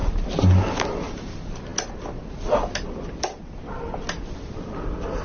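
Wall light switch flicked repeatedly with the power out, giving a run of sharp clicks at uneven gaps, two close together near the end. A dull thump comes about half a second in.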